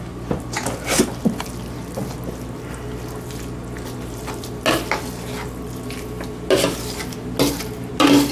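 Metal spoon scraping and clinking against a stainless steel mixing bowl and a foil pan as moist dressing is scooped out. A few soft scrapes at first, then sharper clinks and scrapes from about halfway, coming thicker near the end.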